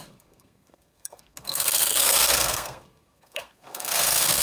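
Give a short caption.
Carriage of a Brother 260 double-bed knitting machine, with its ribber attached, pushed across the needle beds.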